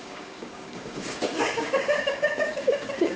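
A person laughing in rapid, high-pitched pulses, starting about a second in and fading near the end.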